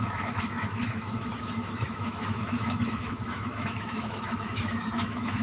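Steady hum of a kitchen fan, with soft scrapes and clicks of a plastic spatula stirring taro leaves in coconut milk in a wok, and a sharper click near the end.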